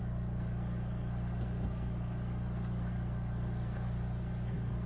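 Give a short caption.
An engine running at one steady speed, a constant low drone, with a few faint clicks and knocks over it.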